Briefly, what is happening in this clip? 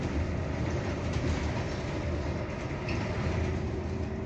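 Cabin noise of an Irisbus Citelis 12 city bus under way: steady engine and road rumble with rattles from the interior.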